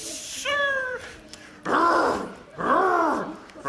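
Vocal imitation of excavator hydraulics: a short hiss, then a falling whine about a second in, and two whines that rise and fall in pitch, one around the middle and one near the end, as the digger arm is raised.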